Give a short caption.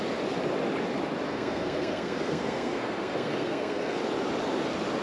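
Small surf waves breaking and washing over the sand in a steady hiss.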